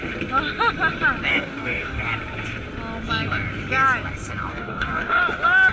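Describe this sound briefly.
Voices whose pitch slides up and down, over a steady high tone.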